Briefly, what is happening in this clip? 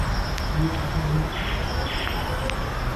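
Outdoor background noise: a steady low rumble with a couple of faint ticks and no clear animal call.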